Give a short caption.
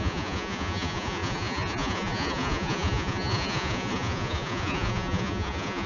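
Sea surf breaking and churning against coastal rocks, a steady rushing wash of water, with wind buffeting the microphone in low, uneven gusts.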